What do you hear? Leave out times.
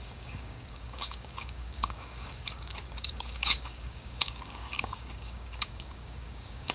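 Mouth sounds of sucking and eating the soft, fibrous flesh of a peeled ripe mango: irregular sharp smacks and sucking clicks.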